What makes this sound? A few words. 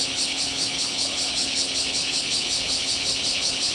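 cicada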